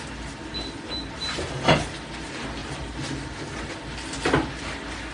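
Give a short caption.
Kitchen handling sounds: plastic bag crinkling as a ball of dough is pulled out of it.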